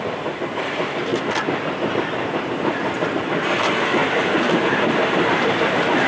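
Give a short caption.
SR 'Terrier' 0-6-0 tank engine No.2678 'Knowle' and its coaches approaching and running past, growing steadily louder, with the wheels clicking over the rail joints.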